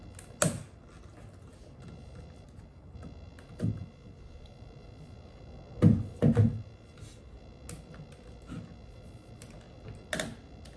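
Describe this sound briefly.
Plastic housing parts of a Dyson V8 stick vacuum being handled and worked with a screwdriver during disassembly: irregular clicks, taps and knocks of hard plastic and metal, with a few sharper knocks among them.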